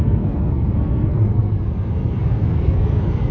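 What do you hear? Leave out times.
A car driving at road speed: a steady rumble of tyres and engine heard from inside the cabin.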